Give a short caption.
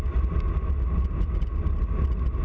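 Wind rushing over an action camera's microphone on a fast road-bike descent: a steady, loud, low rumble of buffeting.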